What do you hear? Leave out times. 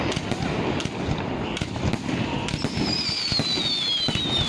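Fireworks display: a dense, continuous run of shell bursts and crackling.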